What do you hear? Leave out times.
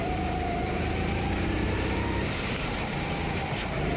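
Single-cylinder Honda GX270 four-stroke engine of a Sodi SR4 kart, heard onboard, revving up and dropping back again and again as the kart accelerates out of corners and lifts into them. A steady rushing noise runs beneath it.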